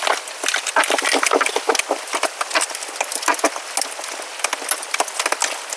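A rapid run of irregular small clicks, taps and rustles, sped up.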